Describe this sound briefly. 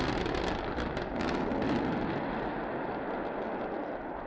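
SpaceX Starship SN9 prototype rocket exploding as it crashes on its landing attempt: a loud, deep rumble that slowly dies away.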